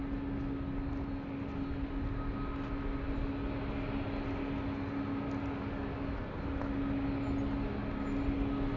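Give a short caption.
Boeing 777-200's twin turbofan engines running at taxi power.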